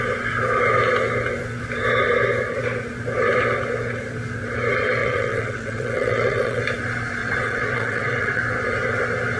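Slow, heavy breathing through a mask on a horror film's soundtrack, one breath about every second and a bit. It is played back through a TV speaker and re-recorded, with a steady low hum under it.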